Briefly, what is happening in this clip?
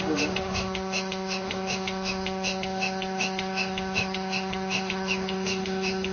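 Mini milking machine running with its teat cups on a cow's udder: a steady hum from the vacuum pump motor under fast, regular clicking from the pulsator.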